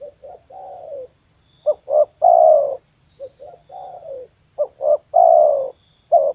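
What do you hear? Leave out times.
Spotted dove cooing.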